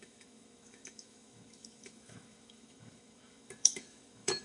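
Citrus juice being poured from a glass bowl through a metal grater into a small glass bowl: faint scattered ticks, then a few sharp clicks about a second before the end.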